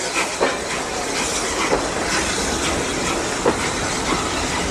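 Train of passenger coaches rolling slowly past, its wheels clicking over rail joints with a sharp knock every second or so over a steady rumble, and a brief wheel squeal.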